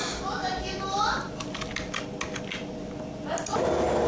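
Typing on a computer keyboard: a quick run of about ten keystrokes in the middle, as commands are entered at a terminal.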